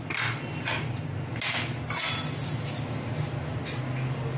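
Small kitchen dishes and utensils being handled and set down, giving four light clinks and knocks in the first two seconds or so, over a steady low hum.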